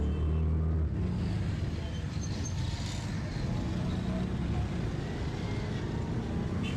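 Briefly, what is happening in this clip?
Loud auto-rickshaw ride: the engine running with road and traffic noise.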